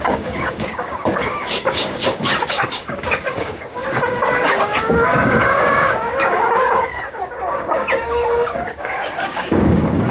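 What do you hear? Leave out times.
A flock of chickens clucking, short pitched calls overlapping one another throughout.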